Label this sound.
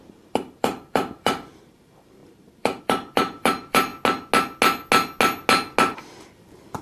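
hammer on anvil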